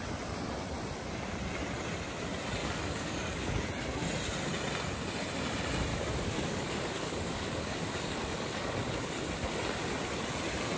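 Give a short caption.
Svartifoss waterfall rushing steadily, a loud constant roar of falling water.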